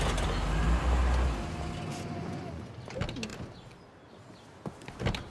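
A vehicle's engine running with a low rumble, cutting off about one and a half seconds in, followed by several sharp clicks and knocks in the second half.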